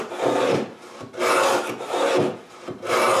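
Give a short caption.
Shoulder plane shaving a wooden edge in repeated strokes, trimming a little more off so the piece fits.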